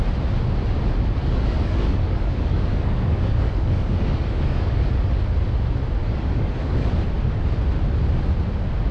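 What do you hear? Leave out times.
Steady wind noise rushing over the onboard camera's microphone, over the low rumble of the car driving on the road.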